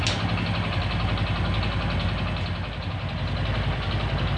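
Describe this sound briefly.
Honda Supra 125 single-cylinder four-stroke engine running, revved up in short bursts several times, with a rattling 'klak klak klak' knock likened to a worn connecting rod and a slight whine.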